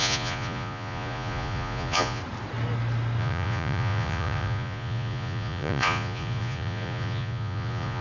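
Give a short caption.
Softball bat striking softballs in batting practice.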